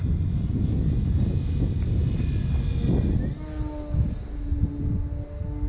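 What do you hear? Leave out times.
Electric motor and propeller of an E-flite Carbon-Z Cub SS radio-controlled plane in flight.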